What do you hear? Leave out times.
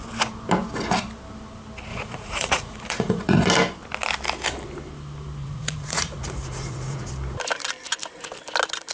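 Clear packing tape pulled off the roll and torn into strips, in faint scattered short rips and crackles, with small taps as it is pressed down around a balloon neck on a board.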